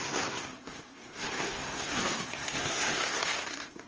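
Crumpled newspaper packing rustling and crinkling in a cardboard box as hands dig through it, with a short lull about a second in.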